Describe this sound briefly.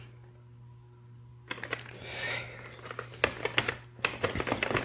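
Hard clear plastic display cases of N scale model train cars clicking and rattling as they are handled and set down on a table, with some sliding and rustling.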